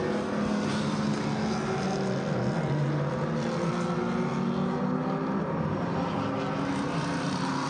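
GT race car engines at high revs as several cars pass one after another, their overlapping engine notes rising and falling in pitch without a break.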